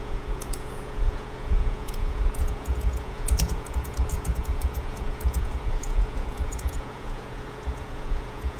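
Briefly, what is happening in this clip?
Typing on a computer keyboard: irregular bursts of key clicks with soft low knocks, over a faint steady hum.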